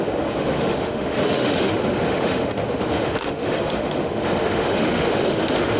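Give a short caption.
Mountain bike rolling fast down a gravel trail.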